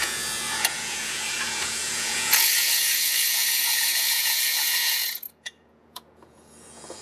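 Cordless electric ratchet running, backing out the bolts that hold the stock weights in a Polaris RZR 1000's primary clutch. A louder run starts a little before halfway and stops sharply about three seconds later, followed by a couple of clicks.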